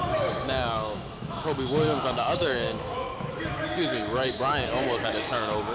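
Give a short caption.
Basketball bouncing on a hardwood gym floor in a large, echoing hall, mixed with the voices of players and spectators. It starts with a few separate bounces.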